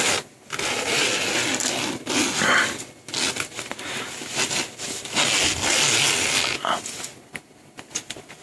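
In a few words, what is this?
zipper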